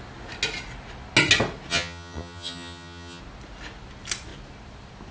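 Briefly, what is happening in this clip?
Hands breaking up pieces of watermelon over a serving plate: a handful of short, sharp clicks.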